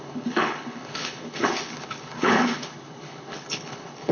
garlic press mincer